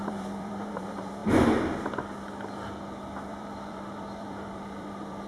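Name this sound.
hum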